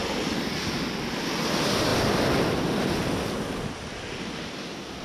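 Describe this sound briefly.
Sea surf washing in around the legs in shallow water, swelling and easing as each wave runs in and draws back, with wind buffeting the microphone.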